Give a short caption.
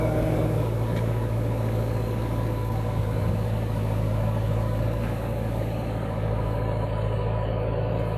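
Diesel engine of a JCB 3DX backhoe loader running steadily while its digging arm works, with the engine note rising briefly a couple of times under hydraulic load.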